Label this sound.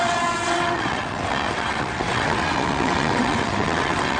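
freight train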